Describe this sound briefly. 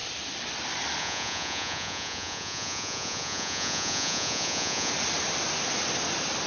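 Small sea waves breaking and washing up a sandy beach: a steady surf hiss that swells a few times as waves come in and draw back.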